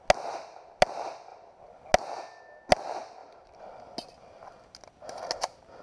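Semi-automatic pistol fired on a shooting range: four loud shots roughly a second apart in the first three seconds, each trailing off in a short echo. Then come quieter knocks while the shooter moves to the next position, and a quick cluster of sharper cracks about five and a half seconds in.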